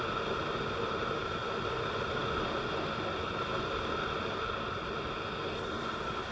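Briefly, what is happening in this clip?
Vehicle driving on a wet road.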